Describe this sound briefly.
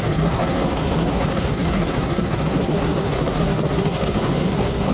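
Steady drone of a survey helicopter's engine and rotor, heard from inside the cabin, holding even throughout.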